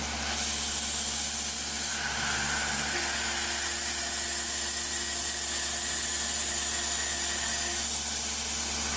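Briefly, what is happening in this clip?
Tormach PCNC 1100 CNC mill slotting 6061 aluminum with a quarter-inch four-flute roughing end mill at 5,100 RPM and 35 inches a minute: a steady machining drone with the hiss of high-pressure coolant spray.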